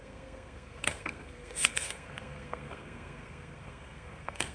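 Spring-loaded desoldering pump (solder sucker) being cocked and fired over melted solder on an amplifier board's potentiometer pins. There are two loud snaps about three and a half seconds apart, each with a lighter click before it.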